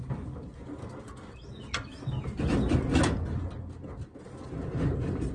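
Sheet-metal knocks, scrapes and rattles as a replacement coil heating element is worked into a Maytag dryer's heater housing, with sharper clunks about one and a half and two and a half seconds in.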